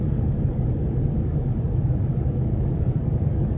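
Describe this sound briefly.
Cabin noise of an Airbus A350-900 in flight: a steady, low drone of engines and rushing air, heard from a forward seat.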